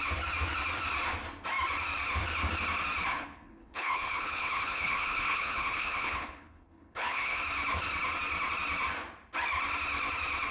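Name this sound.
motorcycle starter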